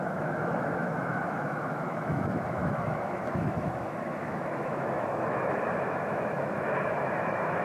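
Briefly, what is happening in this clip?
The Stratolaunch carrier aircraft's six Pratt & Whitney PW4056 turbofan engines in flight: a steady jet roar that slowly grows louder as the plane nears.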